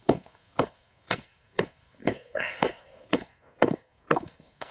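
A homemade wooden mallet striking the spine of a Schrade SCHF52 knife nine times, about two blows a second, batoning the blade into an aspen log to cut a notch.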